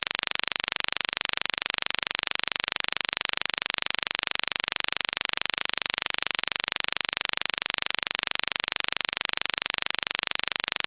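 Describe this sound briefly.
Steady, unchanging hiss with nothing else heard.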